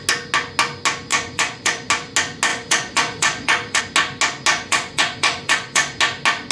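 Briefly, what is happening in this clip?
Small hammer tapping the oil pump gear into a Ford flathead V8 block, metal on metal, driving the gear home.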